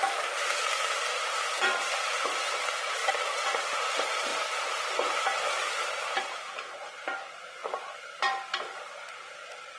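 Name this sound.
frying onions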